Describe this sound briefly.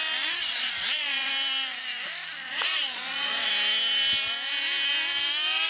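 Small glow-fuel engines of nitro radio-controlled cars running at high revs, the high-pitched whine rising and falling over and over as they accelerate and lift off.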